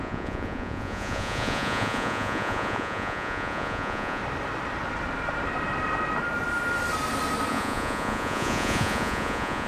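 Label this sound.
siren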